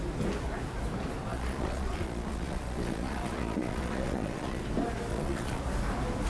Flushing, Queens, NY, USA - Queens Library Romance Section
Queens Library (main branch) 2nd Floor Romance Section
March 2017